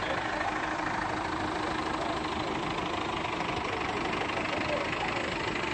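Ford 5110 tractor's diesel engine running steadily as the tractor passes close by, towing a float trailer.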